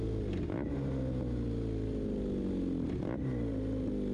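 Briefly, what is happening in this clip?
BMW R nineT Urban G/S's air/oil-cooled boxer twin through a Unit Garage slip-on exhaust, heard right at the silencer while riding.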